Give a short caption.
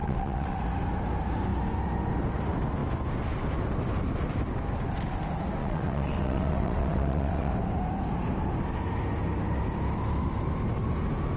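Go-kart engine running at racing speed.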